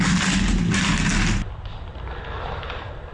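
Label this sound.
plastic bag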